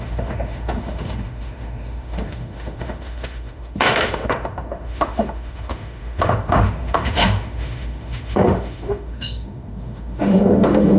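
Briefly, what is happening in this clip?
Metal clinks, knocks and scrapes of a rusty steel mower blade adapter and pulley being worked onto and off an engine crankshaft and set down on a bench, irregular and scattered.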